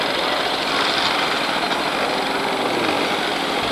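Steady distant rolling noise of a short container freight train moving away over the rails.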